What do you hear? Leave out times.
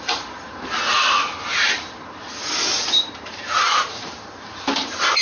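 A martial artist working through a fast Việt Võ Đạo strike sequence.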